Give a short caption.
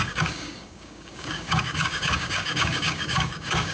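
Chef's knife chopping fresh dill on a bamboo cutting board: quick repeated taps and scrapes of the blade against the wood.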